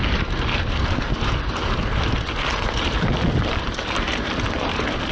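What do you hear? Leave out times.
Continuous low wind rumble on an action camera's microphone while riding a mountain bike on a trail, mixed with the bike's tyre noise and small rattles and clicks.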